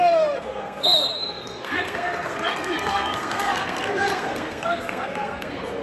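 A short, loud, high whistle blast about half a second in, signalling the end of the sudden-victory period. It is heard over shouting from the crowd and coaches in a gym.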